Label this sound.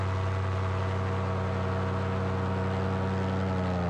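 paramotor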